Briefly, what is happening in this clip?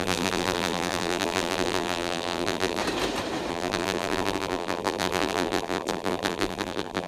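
Steam locomotive hauling a train of coaches past, working hard.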